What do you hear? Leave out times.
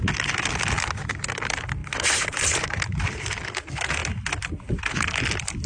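Crinkling of a foil-lined MRE food pouch being handled and opened.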